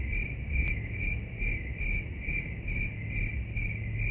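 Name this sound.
cricket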